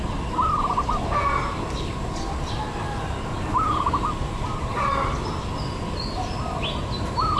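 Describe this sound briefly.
Dove cooing.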